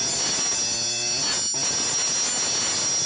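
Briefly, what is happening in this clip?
Pneumatic dot-peen marking machine's stylus hammering rapidly into a cast metal part as it punches out characters, a loud, steady high-pitched buzzing whine.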